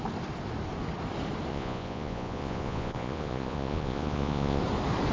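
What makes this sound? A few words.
ocean waves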